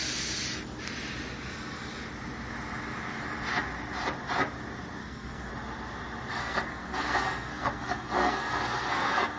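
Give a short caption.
Welding work on heavy steel machinery over a steady machine drone.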